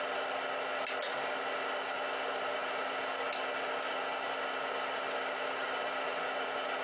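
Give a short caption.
A steady mechanical hum in a small room, with a few light clicks from hand-tool work on a light fixture's wiring.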